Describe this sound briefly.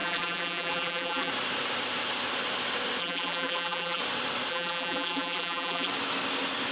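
A paper-straw individual packing machine running steadily.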